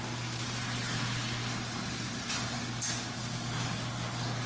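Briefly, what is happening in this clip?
Electric garage door opener running as a sectional garage door rolls up: a steady motor hum with the rumble of the door moving, and a few sharp clicks along the way.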